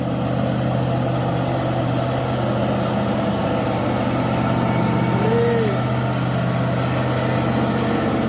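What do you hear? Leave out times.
Diesel engine of a loaded tandem-axle heavy truck carrying oil palm fruit bunches, running steadily under load as it climbs a dirt slope and passes close by.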